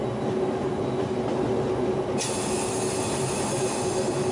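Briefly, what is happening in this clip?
DQ-class diesel-electric locomotive hauling a loaded ore train: a steady engine drone with two held tones over a dense rumble of wheels on rail.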